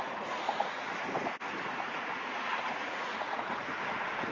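Steady rushing outdoor background noise, dropping out for an instant about a third of the way in.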